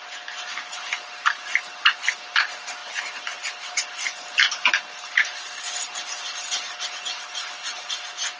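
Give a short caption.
Soft cloth rubbing over embossed magazine paper.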